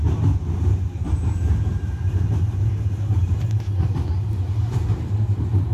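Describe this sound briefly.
Manchester Metrolink M5000 tram running along the track, heard from inside the passenger cabin: a steady low rumble.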